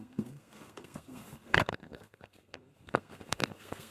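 Cardboard box and plastic packing being handled while a box is unpacked: rustling and crinkling with a few sharp crackles and knocks, the loudest about two seconds in.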